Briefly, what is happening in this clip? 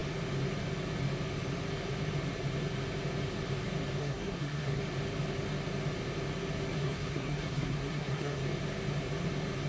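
Tower air fryer oven running mid-cook, its fan giving a steady, even hum.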